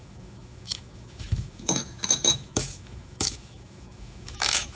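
Scissors snipping off a yarn tail: a quick cluster of sharp metallic clicks from the blades about two seconds in, followed by a few short rustles of yarn being handled.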